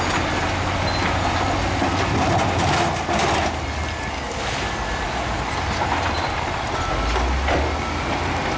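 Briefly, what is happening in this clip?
Heavy earthmoving machinery engines running steadily, with a reversing alarm beeping in short repeated tones at intervals.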